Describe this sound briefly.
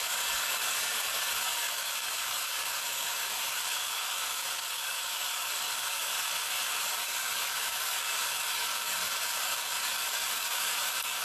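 Cordless drill running steadily as its bit bores a hole into a cast-iron Gen 3 LS engine block through a drill guide plate.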